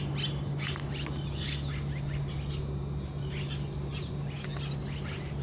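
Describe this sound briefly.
Red-rumped swallows calling, short high chirps and twitters in scattered bursts. Under them runs a steady low hum and a thin, steady high-pitched whine.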